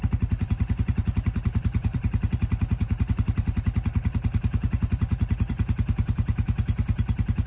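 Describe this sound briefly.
Royal Enfield Classic 350's single-cylinder engine idling steadily through a Hitchcocks freeflow stainless steel exhaust with the catalytic converter removed, a fast, even beat of exhaust pulses.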